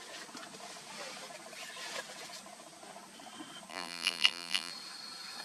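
Forest ambience with a low background hiss; about three and a half seconds in, a thin steady high-pitched insect buzz starts and holds for almost two seconds, and three sharp clicks sound during it.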